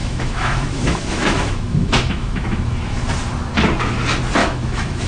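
Several light knocks and clunks as a massage table's headrest is fitted into its mount, the clearest about two, four and nearly four and a half seconds in, over a low steady hum.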